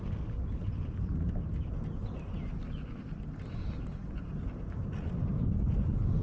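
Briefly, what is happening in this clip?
Irregular knocks and clatter of gear handled on a plastic fishing kayak, over a steady low rumble.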